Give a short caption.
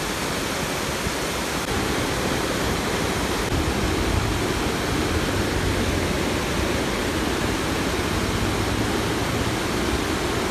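Rushing river water.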